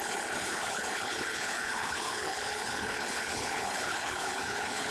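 Electric wood planer running as it planes wooden boards: a steady, continuous machine noise with a faint whine that wavers slightly in pitch.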